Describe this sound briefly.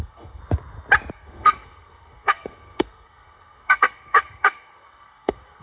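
Turkey clucks: about a dozen short, sharp notes at uneven intervals.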